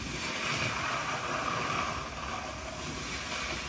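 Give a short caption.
Steady engine drone.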